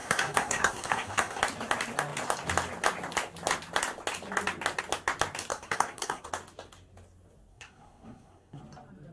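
Small club audience applauding at the end of a tune, the clapping thinning out and stopping about six and a half seconds in.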